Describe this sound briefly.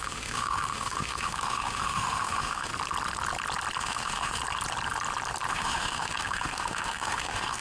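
A thin stream of dark hot liquid is poured from a small stainless steel pot into a wooden kuksa cup.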